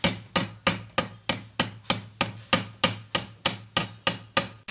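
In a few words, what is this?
hammer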